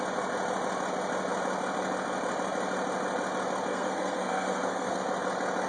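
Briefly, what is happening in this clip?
John Deere 4640 tractor's six-cylinder diesel engine idling steadily.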